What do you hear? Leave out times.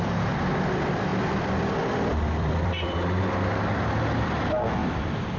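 Classic Scania V8 diesel trucks driving past one after another, their 14-litre V8 engines pulling and revving, the pitch rising and falling as they go through the gears.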